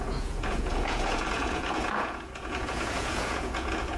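Paper towel rubbing and scraping inside a small plastic cup as it is wiped out, a quick scratchy rustle with a sharper scrape about two seconds in.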